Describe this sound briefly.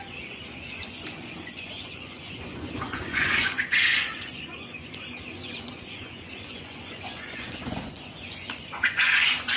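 A flock of penned quail and young chickens fluttering and scuffling, with several short bursts of chirping calls.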